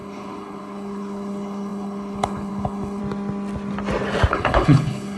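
Steady low electrical mains hum. About three and a half seconds in, a short burst of knocks and rustling as the recording phone is grabbed and moved.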